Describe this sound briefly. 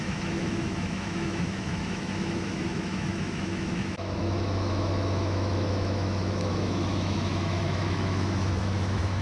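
Heavy machinery running steadily while grain pours from a hopper-bottom trailer through the grate into the pit: a steady engine hum under a dense rush of grain.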